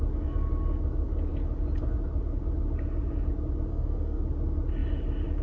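Toyota RAV4's 3.5-litre 2GR-FE V6 idling steadily, its rough idle gone after a failed number 2 ignition coil (code P0352) was replaced. A single light click sounds about one and a half seconds in.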